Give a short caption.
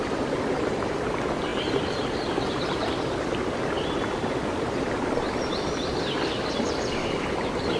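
Steady sound of a flowing stream.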